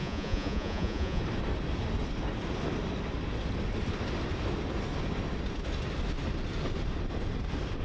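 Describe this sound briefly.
A freight train of covered hopper and tank cars rolls steadily past, with a loud, continuous rumble of steel wheels on the rails.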